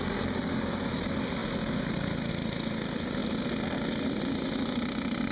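A pack of racing go-karts running together around the oval, their small engines making one steady, unbroken drone.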